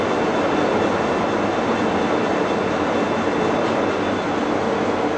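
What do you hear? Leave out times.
AKAI front-loading washing machine spinning its drum at speed: a loud, steady rush and rumble with a thin high motor whine on top.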